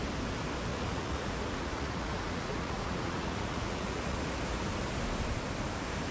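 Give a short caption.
Buttermilk Falls, a gorge waterfall, pouring steadily: an even, unbroken rush of falling water.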